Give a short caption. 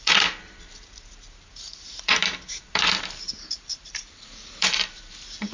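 Small buckeye-wood puzzle pieces clacking as they are handled and pushed together into an interlocking 3D jigsaw puzzle: about half a dozen short, sharp clacks at irregular intervals.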